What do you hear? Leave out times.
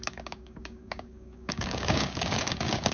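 Crinkly clear plastic Lego parts bags being handled and torn open, with hard plastic bricks clicking and clattering together as they are emptied out onto a wooden desk.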